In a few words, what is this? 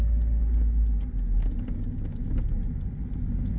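car engine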